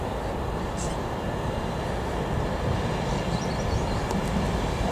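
LNER InterCity 125 High Speed Train going by: steady rumble of the Class 43 power car's diesel engine and of the coaches' wheels on the rails.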